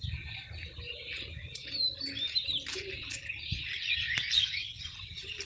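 Small birds chirping and calling: scattered short chirps and quick sweeping whistled notes, over a thin steady high-pitched tone that fades out a little past halfway.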